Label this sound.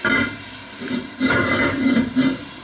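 pot lid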